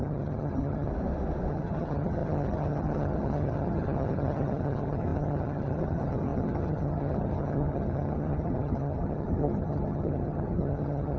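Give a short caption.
Vehicle wading through a fast-flowing creek: engine running under steady low rumble with water rushing and churning against the body.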